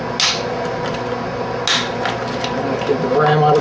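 Two sharp plastic clicks about a second and a half apart as a RAM kit's plastic retail packaging is picked up and handled.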